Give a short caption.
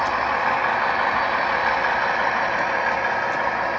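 MTH O scale DC-3 rail inspection car model running along the track.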